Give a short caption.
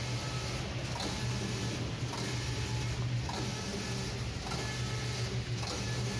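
LX1132F-14GG computerized flat knitting machine running as it knits a jacquard collar.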